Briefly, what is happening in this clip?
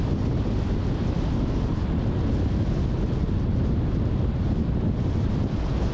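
Steady low rumble of a car driving along the road, tyre and road noise with wind.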